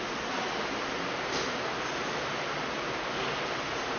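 Steady, even hiss of room noise, with no voice and no distinct events.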